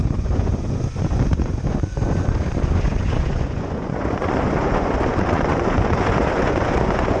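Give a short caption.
Wind buffeting the chest-mounted camera's microphone as a Kawasaki Ninja 300 is ridden, with the motorcycle's parallel-twin engine running underneath.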